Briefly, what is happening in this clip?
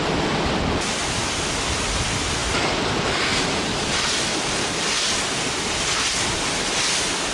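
Steady rushing of a river's running water.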